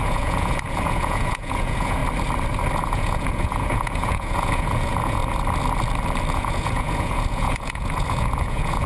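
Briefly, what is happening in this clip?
Off-road vehicle's engine running steadily while it drives over a sandy dirt track, heard from a camera on the hood, with a few sharp knocks now and then.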